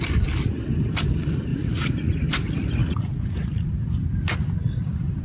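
A metal bar jabbed down into damp soil to dig a hole: three sharp strikes, a second and a half to two seconds apart, over a steady low rumble.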